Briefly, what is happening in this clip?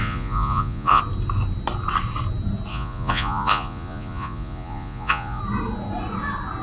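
Metal spoon scraping thick, soft chocolate barfi mixture out of a bowl, with about five sharp clinks of the spoon against the bowl's edge among quieter scraping.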